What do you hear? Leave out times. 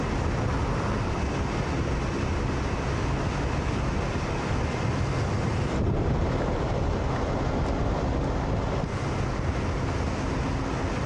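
Steady wind rush over the microphone mixed with the running of a Honda VTR250's 250 cc V-twin engine, cruising at expressway speed inside a road tunnel.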